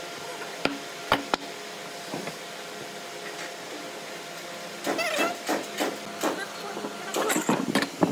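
A few sharp knocks of wooden boards and a steel square set down on a workbench, then a pen scratching marking lines along pine boards in short strokes.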